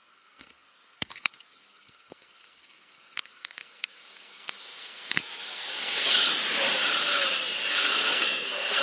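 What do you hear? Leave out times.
ICE-T (BR 411) electric tilting train passing at speed.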